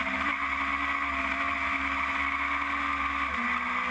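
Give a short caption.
BMW S1000RR inline-four engine running hard at high revs, heard from on board over wind rush.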